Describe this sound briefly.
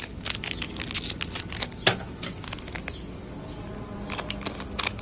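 Foil Pokémon booster-pack wrapper crinkling and tearing as it is handled and cut open with scissors, with cards rustling. The sound comes as many short crackles.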